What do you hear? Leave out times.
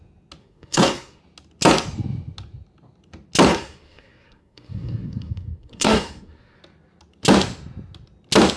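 Pneumatic air stapler driving staples into wooden beehive frames in an assembly jig.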